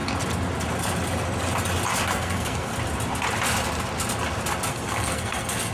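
Shopping cart pushed at a run across a concrete parking-garage floor: a rolling rattle with irregular knocks and clatters, a few louder ones in the middle.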